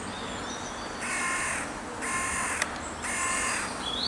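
A crow cawing three times, each harsh call about half a second long and about a second apart, over a steady low rumble.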